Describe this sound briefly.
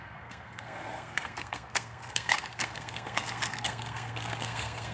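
A horse's hooves on gravel as it is led at a walk.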